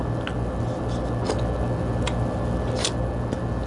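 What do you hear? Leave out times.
Mouth sounds of eating corn on the cob and king crab: chewing and wet lip smacks, with sharp clicks scattered irregularly, over a steady low hum.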